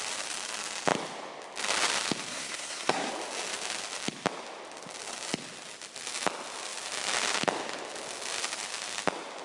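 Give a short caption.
Aerial fireworks firing shot after shot.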